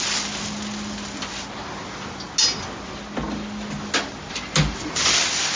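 Plastic wrapping rustling as it is pulled off a PC case. Then a few sharp knocks and a dull thump as the case is handled and set down on a wooden table.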